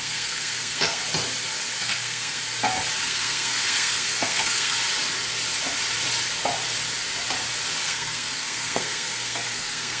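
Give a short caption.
Chopped onions, celery and green bell peppers sizzling in hot oil in a stainless steel stockpot while they are stirred with a wooden spoon, which knocks on the pot now and then. This is the vegetable base (the Cajun 'holy trinity') being sautéed down toward translucent onions.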